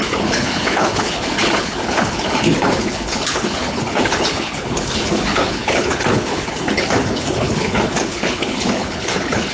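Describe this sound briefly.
Hail and heavy rain falling steadily, with many sharp ticks of hailstones striking hard surfaces.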